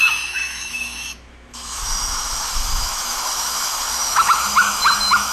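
Field recording of a Short-tailed Nighthawk calling: a quick series of about six short, rising notes about four seconds in, over a steady high shrill of night insects. The recording breaks off briefly about a second in.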